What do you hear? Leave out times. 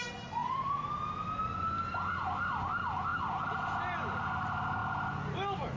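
Parade vehicles rolling past with a steady engine hum.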